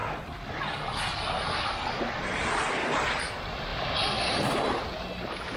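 Small waves washing up on a sandy beach, in repeated swells with one louder wash near the end, with wind on the microphone.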